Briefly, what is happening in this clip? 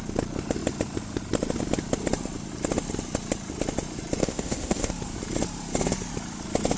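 Trials motorcycle's single-cylinder engine running at low revs while riding a rough trail. The revs rise and fall over and over with the throttle, and choppy knocks and rattles run through it.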